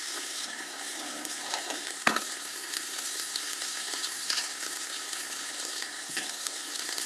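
Food sizzling steadily as it fries in pans. One sharp knock comes about two seconds in, and a few lighter clicks are scattered through.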